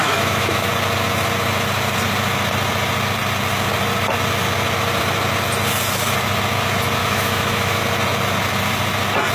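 A steady low background hum, with a few brief soft taps: one right at the start, one near the middle and one near the end.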